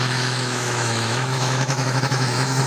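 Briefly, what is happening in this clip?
Tractor-pulling vehicle's engine running hard and steadily.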